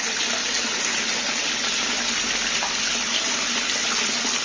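Water trickling steadily from a small stone cascade into a garden pond.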